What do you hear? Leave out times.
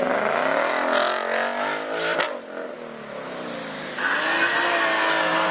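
Sports cars accelerating hard past one after another: a McLaren, a Ford Mustang and a V12 Lamborghini Aventador. Each engine note climbs steeply in pitch as it pulls away, several times over.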